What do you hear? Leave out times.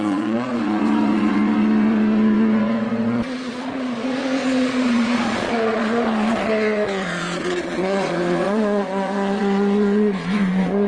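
Hillclimb racing cars, among them a classic Fiat 500, driven hard one after another, each engine running at high revs, its pitch climbing and dropping with gear changes and lifts through the bends.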